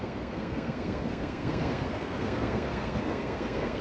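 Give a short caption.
Released floodwater rushing and churning out of the Sardar Sarovar Dam's open spillway gates in a steady, dense rush. The tone shifts abruptly a few times.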